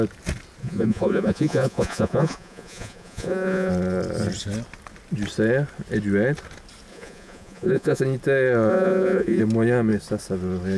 Préparation au martelage ONF - Réserve Naturelle du Massif du Ventron, France
Consigne de l'ONF avant martelage des parcelles 46 & 47 de la réserve naturelle du grand ventron.
Cornimont, France, 25 October 2012, 08:02